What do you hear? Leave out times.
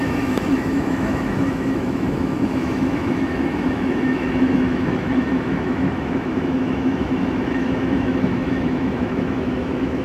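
SBB passenger train, a string of coaches hauled by an Re 460 electric locomotive, passing by on the station tracks: a steady rumble of wheels on rail with a steady low hum over it.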